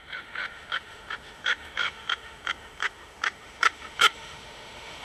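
A bird calling: a quick series of about fourteen short, pitched call notes, roughly three a second, growing louder to the loudest note about four seconds in, then one last note after a pause.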